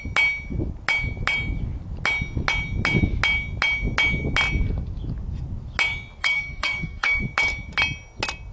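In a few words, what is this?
hammer on anvil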